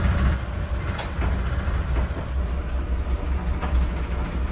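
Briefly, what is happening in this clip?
Steady low rumble of the ferry's engines and machinery heard inside a passenger cabin, with faint scattered ticks and creaks.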